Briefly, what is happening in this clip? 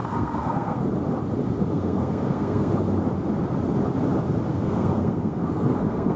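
Great Western Railway Class 800/802 bi-mode Intercity Express Train passing directly beneath, a steady rumble of running gear and engines.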